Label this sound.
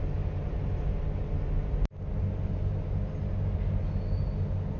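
rumble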